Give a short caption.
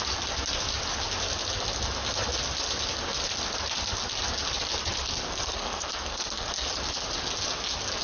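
Heavy thundershower rain pouring steadily onto asphalt and grass, with the sharp patter of close drops.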